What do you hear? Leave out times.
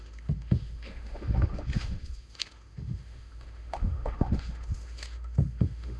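Kayak being paddled with a double-bladed paddle: stroke after stroke of the blades dipping and pulling through the water, with irregular splashes and sharp knocks, over a steady low rumble.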